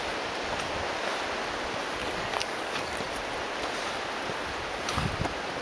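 Steady rush of a mountain stream, an even hiss of running water, with a few light knocks from movement near the microphone.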